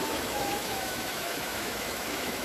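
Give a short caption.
Steady rush of water pouring and splashing from the buckets of a wooden water-lifting wheel.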